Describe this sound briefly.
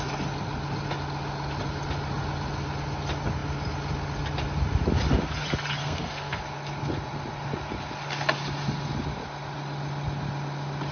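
Rear-loader garbage truck's diesel engine idling steadily, with sharp bangs and clanks as trash cans are knocked against the hopper and emptied.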